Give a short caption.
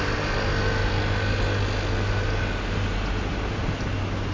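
Road traffic at a busy intersection: a steady hum of tyres and engines.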